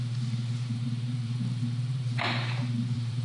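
Steady low electrical hum, with a single sharp computer-mouse click about two and a half seconds in and another at the very end.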